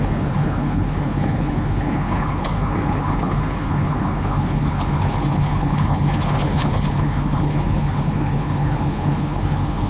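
Daikin R32 air-conditioner outdoor unit running with a steady low hum. A faint crackling ticks over it from about five and a half to eight and a half seconds in.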